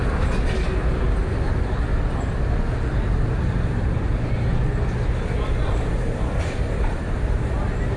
Zhongshan District, Taipei City - on the Road
walking on the road, Environmental sounds, Traffic Sound, Binaural recordings, Zoom H4n+ Soundman OKM II
6 February 2014, 13:20